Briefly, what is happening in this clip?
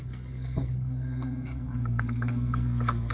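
A stick stirring paint in a plastic cup, clicking rapidly against the sides in several quick runs.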